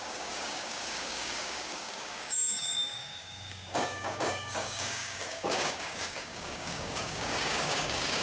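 A 1906 wooden streetcar rolling on its rails: steady wheel and rail noise with rattles, a short high ring about two and a half seconds in, and a run of sharp knocks a second later.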